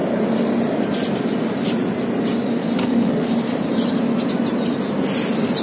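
Outdoor ambience: a steady low hum with small birds chirping faintly now and then.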